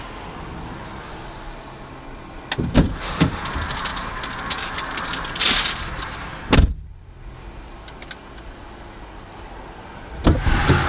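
Clicks and thuds of a parked car's door or power window. Outside noise rises, is cut off abruptly by a thud about six and a half seconds in, then comes back louder after another click near the end.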